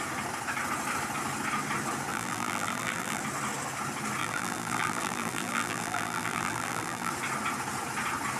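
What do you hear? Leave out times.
Kirloskar 15 HP diesel engine running steadily, driving a concrete mixer machine.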